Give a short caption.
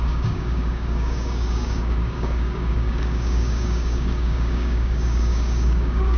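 Running noise heard inside a 221 series electric train: a steady low rumble from the wheels and motors.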